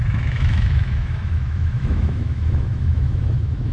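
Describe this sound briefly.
Steady low rumble of a car driving through city traffic.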